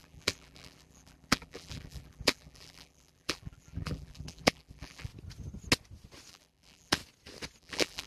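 A long-handled hoe chopping into wet, muddy soil, about one sharp strike a second, eight strikes in all.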